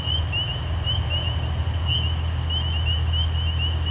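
Chorus of spring peeper frogs: short, high, rising peeps repeating over and over, over a steady low hum.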